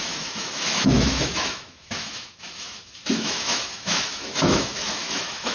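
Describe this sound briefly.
Rummaging inside a large cardboard box of packaged goods: irregular rustling of packaging and cardboard, broken by a few dull knocks.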